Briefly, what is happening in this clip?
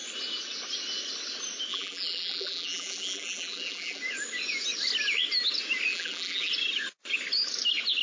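Birdsong ambience: many small birds chirping and singing in quick rising and falling notes over a faint steady hiss.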